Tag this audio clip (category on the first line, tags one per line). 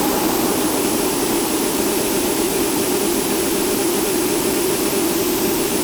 Soundscapes > Nature
weather-data
raspberry-pi
alice-holt-forest
natural-soundscape
Dendrophone
artistic-intervention
phenological-recording
soundscape
nature
data-to-sound
sound-installation
field-recording
modified-soundscape